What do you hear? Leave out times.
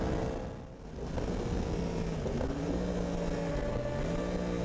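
Sportbike engine running hard at speed over wind rush, climbing in pitch as it accelerates.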